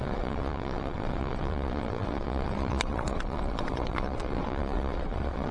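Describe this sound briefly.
Car driving on a snow-covered track: a steady low engine and road drone, with wind buffeting the microphone and a few faint knocks.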